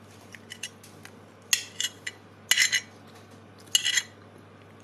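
A metal spoon scraping and clinking against a plate as rice is scooped up, in a handful of short scrapes and clicks starting about one and a half seconds in.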